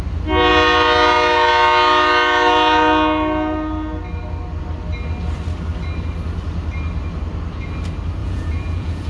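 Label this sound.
train horn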